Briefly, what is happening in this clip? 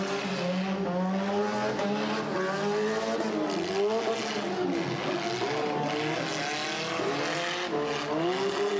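Several demolition derby cars' engines revving and running hard, their pitches rising and falling over one another as they accelerate and slow.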